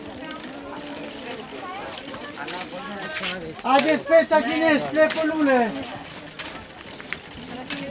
Bazar, Tirana, Albanien - Man selling plants at bazar
Following a man with a trolley who is trying to sell plants at the bazar. XY.